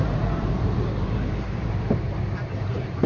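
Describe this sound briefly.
Passenger hovercraft's engines and ducted air propellers running with a loud, steady drone and a low hum.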